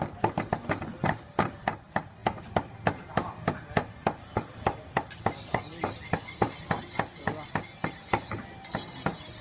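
Cleaver chopping raw pork into mince on a wooden chopping block: rapid, even strokes about four a second, thinning out briefly near the end.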